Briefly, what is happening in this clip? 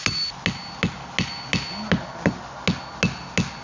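A stake being hammered into the ground to peg out a tarp shelter.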